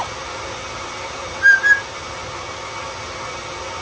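Amazon parrot vocalizing: a short falling call right at the start, then two short whistled notes, the loudest sound, a little under two seconds in.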